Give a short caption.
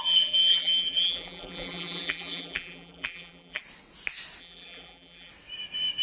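Cockatoos calling: falling whistles, long steady whistled notes, and several harsh screeches later on, with scattered small clicks.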